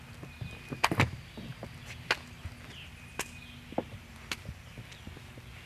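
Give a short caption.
Irregular sharp knocks and taps of feet stepping and pivoting on a wooden deck, with the odd slap, during a slow shadow-boxing drill.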